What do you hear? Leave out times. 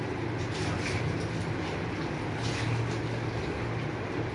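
A steady low rumble, over which water poured from a mug splashes onto a dog and into a galvanized steel bath tub, with a few sharp splashes and clatters.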